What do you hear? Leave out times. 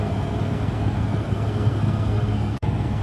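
Caterpillar D6R XL crawler bulldozer's diesel engine running steadily under load while the dozer pushes soil.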